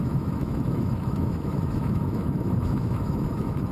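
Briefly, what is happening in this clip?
Steady wind buffeting and road rumble from a bicycle rolling along paved road, picked up by a handlebar-mounted GoPro Hero 2.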